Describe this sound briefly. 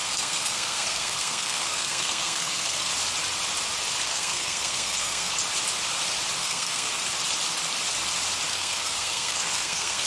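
Steady rain falling, an even hiss with scattered individual drops ticking close by.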